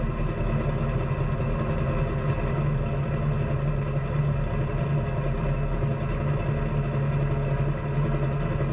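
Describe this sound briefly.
Honda Pioneer 700-4 side-by-side's single-cylinder engine running steadily as it drives along a gravel road, with noise from the tyres on the gravel.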